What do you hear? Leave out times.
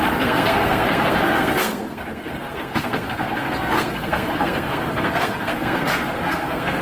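Heavy machinery running steadily, a boom-and-bucket machine dumping material into a steel hopper, with irregular sharp clanks and bangs over the steady noise.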